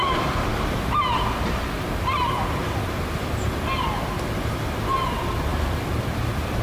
Birds in centre The Hague - Cutting down a tree
Cutting down a tree in a densely built place; branch by branch, from top to bottom. This particularly tree was sick and treating to fall on a daycare center.
This sound really annoys me every time.